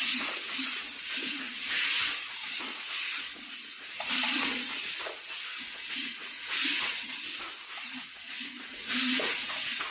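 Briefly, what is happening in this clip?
Chopped onions and tomatoes sizzling in a wok while a plastic spatula stirs and scrapes them.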